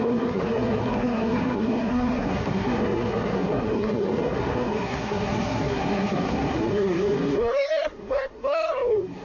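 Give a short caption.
Kawasaki Ninja H2's supercharged inline-four running under way.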